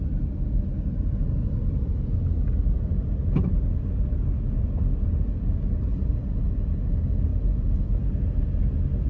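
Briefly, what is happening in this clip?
Low, steady rumble of a car driving, heard from inside the cabin.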